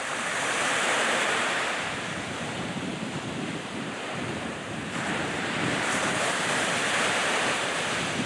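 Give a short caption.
Small sea waves breaking and washing up a fine shingle beach.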